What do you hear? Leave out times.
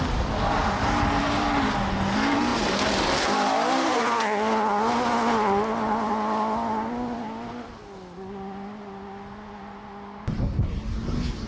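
Ford Escort rally cars driven hard on a gravel stage, their engines revving up and down through the gears.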